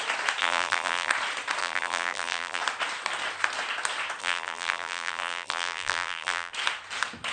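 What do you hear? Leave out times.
Audience applause: many hands clapping.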